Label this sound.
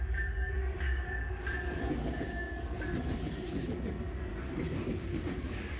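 freight train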